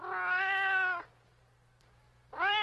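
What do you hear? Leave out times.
Domestic cat meowing, about a dozen separate meows of varying length with pauses between them.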